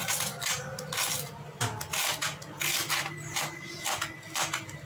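Kitchen knife slicing small shallots on a plastic cutting board: a run of uneven, sharp taps, about three a second, as the blade cuts through and hits the board.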